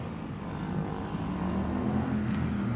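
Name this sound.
vehicle engine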